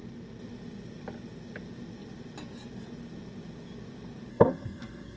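A metal spoon knocking and clinking against a stainless mesh sieve full of wet rose petals: a few light clicks, then two sharp clinks near the end, the first the loudest, over a low steady hum.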